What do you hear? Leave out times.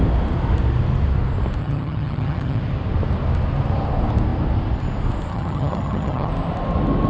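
Steady road noise from a kick scooter rolling along asphalt: a continuous rumble of its small wheels on the road surface, mixed with the sound of passing city car traffic.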